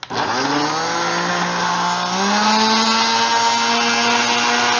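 Countertop blender switched on a moment in, its motor spinning up quickly and then running steadily as it purées a watery green salsa of tomatillos, avocado and cilantro; the motor's pitch steps up slightly about two seconds in.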